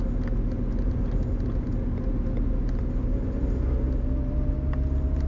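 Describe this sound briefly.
Car driving, heard from inside the cabin: a steady low rumble of engine and tyres on the road.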